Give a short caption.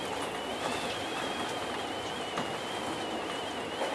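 JR 201 series electric commuter train running along the track, heard from inside the driver's cab: a steady rolling rush with a thin high whine that wavers slightly in pitch, and a few faint clicks.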